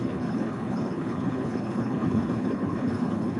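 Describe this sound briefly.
Steady low noise of a motor vehicle or road traffic, with a few brief clicks or rattles.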